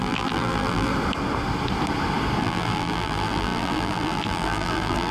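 Steady running rumble of a Sydney Trains Waratah electric train pulling away from the station, with a few short, high-pitched clicks or squeaks over it.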